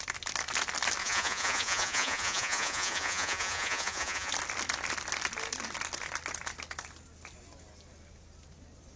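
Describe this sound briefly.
Large crowd applauding steadily, a dense sustained clatter of clapping.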